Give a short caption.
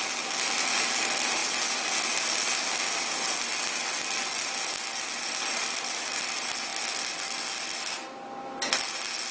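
Lincoln MIG-PAK 10 wire-feed welder arc crackling steadily as a bead is run along a steel beam, with a few brief breaks.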